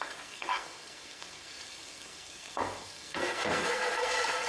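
A few light clicks of a spoon against the pan, then food frying in a hot pan on a gas stove sizzling loudly from a little past the middle as the pan is tossed, with margarine just spooned in.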